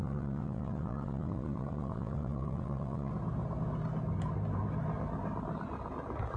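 Truck engine idling steadily, an even low hum with no change in speed.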